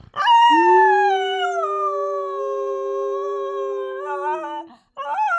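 Cocker spaniel howling: one long howl of about four seconds that swoops up at the start and then holds a steady note, with a second howl starting near the end.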